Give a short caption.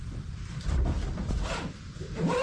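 A few dull thumps and knocks of household things being handled on a carpeted floor.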